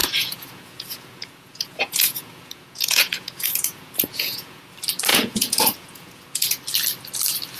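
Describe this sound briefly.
Trading cards and their plastic sleeves and wrappers being handled on a table.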